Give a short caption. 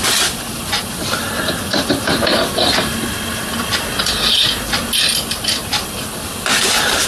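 Small steel parts of a micro lathe's tailstock being assembled by hand: irregular metal clinks, clicks and short scrapes as keeper plates and screws are fitted and tightened with a hex key.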